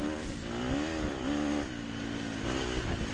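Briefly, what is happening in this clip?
KTM SX 250F motocross bike's four-stroke single-cylinder engine heard on board at race pace, revving hard and easing off again and again, its pitch repeatedly climbing and dropping.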